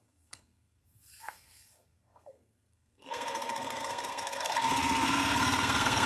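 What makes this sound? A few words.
sewing machine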